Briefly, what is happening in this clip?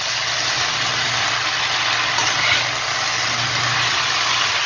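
Spinach sizzling as it wilts in a hot wok, giving a steady hiss, while a metal utensil stirs it. A few sharp clicks of the utensil against the pan.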